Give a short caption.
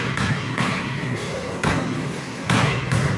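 Basketball bounced on a hardwood gym floor before a free throw.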